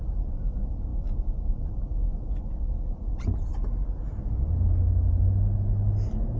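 Car engine and road rumble from a vehicle towing a caravan as it pulls away. A steady engine note comes in about two-thirds of the way through and rises a little near the end as it accelerates.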